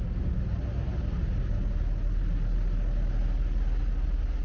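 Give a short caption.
Steady drone of a passenger ship's engine under way, mixed with rushing water from the wake.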